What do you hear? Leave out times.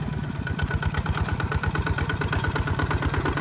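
Two-wheel walking tractor's single-cylinder diesel engine chugging in an even, rapid rhythm as it pulls a disc plough through paddy mud.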